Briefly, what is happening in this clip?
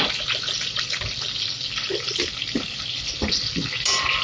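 Oil sizzling steadily in a stainless steel pot as a spoon stirs sofrito and seasonings into it.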